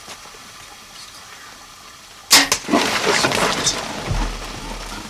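Bow shot at a red hartebeest: a sharp crack of the release, a second click just after, then the herd bolting in a scramble of hooves that fades over about a second and a half. The arrow hits; the animal is down within 50 yards.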